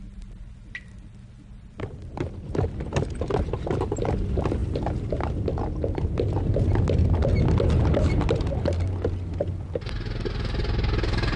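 Hard clip-clopping steps on pavement over a low rumble, growing louder and closer. About ten seconds in, street traffic noise rises, and a horn starts sounding at the very end.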